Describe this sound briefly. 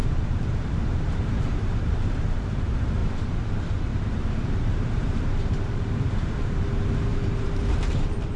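Steady ride noise heard from the upper deck of a double-decker bus: a continuous low rumble of engine and road noise.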